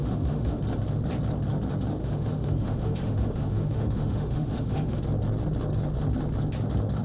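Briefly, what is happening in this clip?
2013 Ford Shelby GT500's cammed, supercharged 5.8-litre V8 idling with a rapid pulsing beat, heard close behind the exhaust tips.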